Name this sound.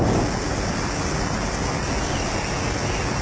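wind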